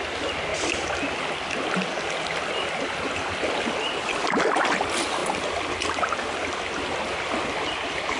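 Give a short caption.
Shallow stream flowing: a steady, soft rush of water.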